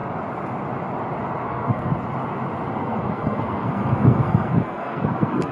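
Wind buffeting a phone microphone: a steady outdoor hiss with irregular low gusts that grow stronger in the second half.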